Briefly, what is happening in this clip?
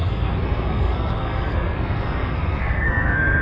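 Dark, rumbling horror-film sound-design drone.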